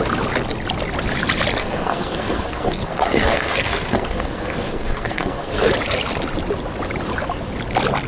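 Kayak paddle strokes through a pond choked with lily pads: a series of light splashes and water swishes, roughly one every second or so.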